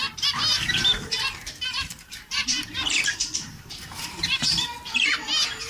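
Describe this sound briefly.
Budgerigars chattering in an aviary: a steady run of quick warbling chirps and squawks, with a few soft wing flutters.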